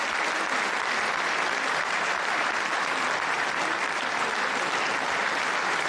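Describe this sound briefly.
Sustained applause from a large audience, many people clapping at once at a steady level without a break.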